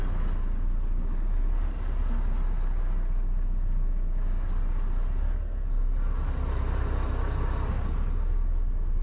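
Diesel engine of a Volvo lorry running at low speed, heard from inside the cab while the truck creeps forward, with a steady low hum. The engine noise swells for a couple of seconds around six to eight seconds in.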